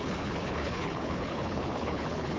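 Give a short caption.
Navy MH-60S Seahawk helicopter in flight, its rotor and turbine noise running steadily.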